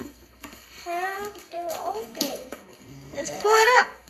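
Mostly a young child's wordless vocalising in a small room, in short bursts, with a few light knocks and clicks from a cardboard shoebox being handled.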